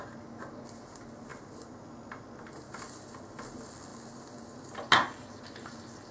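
Flux sizzling under a soldering iron as solder from a solder ingot melts onto the pins of a DIP chip. Light clicks and taps come from the iron and ingot against the pins, and one sharper click about four and a half seconds in is the loudest.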